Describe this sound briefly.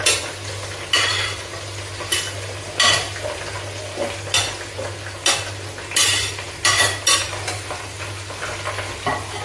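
A metal utensil tapping and scraping chopped vegetables off a ceramic plate into a pressure cooker and against its pot.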